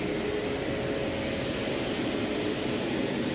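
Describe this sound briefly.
WAP-7 electric locomotive beside the platform: a steady whir with two faint held whining tones.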